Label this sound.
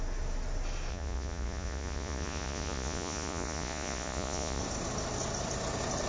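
diesel engine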